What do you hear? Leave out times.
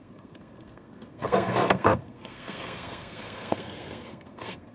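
Handling noises.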